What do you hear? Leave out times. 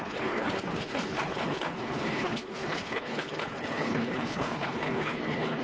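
Heavy-duty hexagonal gabion mesh weaving machine running, its wire-twisting rollers and bobbins making a steady, dense metallic clatter of rapid clicks.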